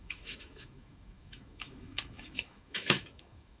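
Scissors snipping through thin craft string: a few short, faint clicks, with the loudest snip about three seconds in.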